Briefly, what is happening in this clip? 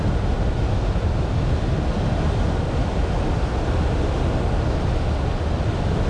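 Steady road and wind noise of a car driving along a mountain road, a constant low rumble with a hiss over it.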